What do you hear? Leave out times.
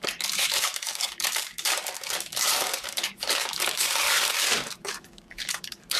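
Foil wrappers of Panini Prizm hobby card packs crinkling and tearing as the packs are ripped open and the wrappers crumpled, nearly continuous with a few short breaks, along with the cards being handled.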